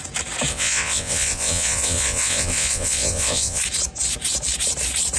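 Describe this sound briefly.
Quick back-and-forth scrubbing against a Schrade Bear Hunter LB-5 knife's brass bolster and blade to clean off grime.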